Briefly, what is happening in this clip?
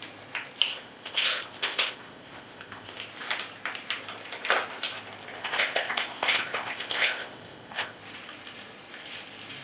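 Clear plastic blister packaging crackling and clicking as it is bent and pulled open by hand.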